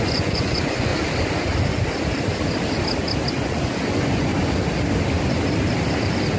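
Sea surf washing against the rocks at the foot of a cliff, a steady rumble mixed with wind buffeting the microphone. Faint short high chirps come in small clusters now and then.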